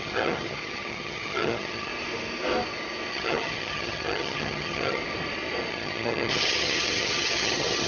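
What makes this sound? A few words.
steam locomotive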